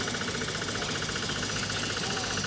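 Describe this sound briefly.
An engine running steadily with a fast, even knocking pulse.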